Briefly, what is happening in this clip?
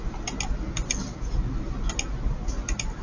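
Computer mouse clicking: about eight irregular double clicks of press and release, each sharp and short.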